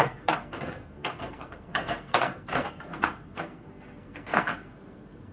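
Makeup tools being handled: about a dozen quick, scratchy strokes at an uneven pace, fading out near the end.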